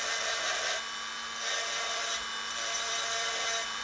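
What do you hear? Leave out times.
Rotary tool on a flexible shaft running with a steady high whine.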